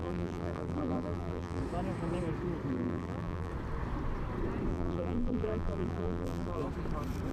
Dahlwitz-Hoppegarten, Hoppegarten, Deutschland - people cake weather park
On the final day of the land art / public objects exhibition of the "Endmoräne" artist group at the Lenné - Park in Hoppegarten, their combined voices make a phantastic surreal radiopiecelet, together with the natural sound environment of the park around us.
Brandenburg, Deutschland, 23 June 2013, ~16:00